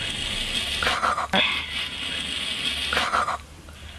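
Fingers brushing and flipping the sequins of a reversible sequin pillow close to a microphone: a steady, scratchy rustle, with two short louder bursts about half a second in and near the end.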